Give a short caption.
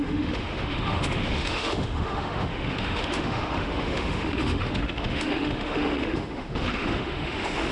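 Mountain bike ridden over a rough, wet race trail: steady tyre and riding noise with frequent clattering knocks and rattles from the bike over the ground.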